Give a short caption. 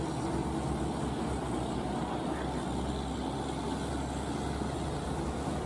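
Heavy diesel container trucks driving past, engine drone and tyre noise on asphalt.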